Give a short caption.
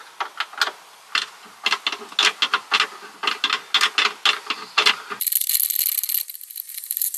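Hand work dismantling a campervan sink unit: a string of knocks, clicks and scraping rubs as fittings and a wooden board are handled.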